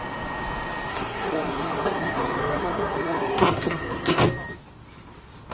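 A commuter train's power-operated sliding door closing: a steady high warning tone sounds, then the door shuts with two knocks a little under a second apart, about three and a half and four and a half seconds in. Once it is shut, the background noise drops sharply.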